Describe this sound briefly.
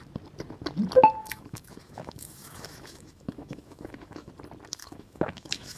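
Close-miked eating of an egg tart.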